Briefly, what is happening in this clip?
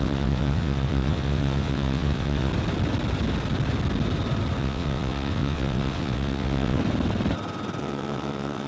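Door-gun fire from a UH-1Y Venom helicopter: a short burst as it opens.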